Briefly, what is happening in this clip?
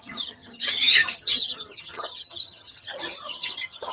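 A backyard flock of chickens clucking and calling.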